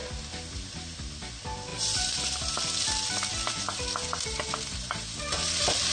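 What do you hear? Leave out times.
Chopped garlic sizzling in hot oil in a stainless steel wok.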